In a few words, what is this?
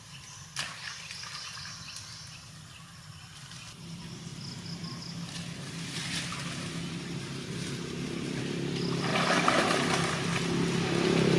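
vehicle engine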